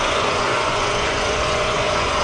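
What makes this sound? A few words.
massage gun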